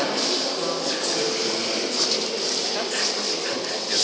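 Several people talking at once in low, indistinct voices.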